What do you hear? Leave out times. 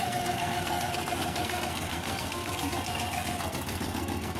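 Supercharged hot-rod engine of a black 1950s saloon running as the car rolls slowly past.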